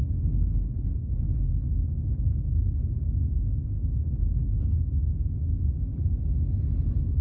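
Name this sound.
car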